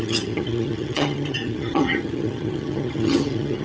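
Metal ladle stirring in a large metal cooking pot, clinking against its side, with two sharp knocks about one and two seconds in and a few lighter clinks, over a steady low rumble.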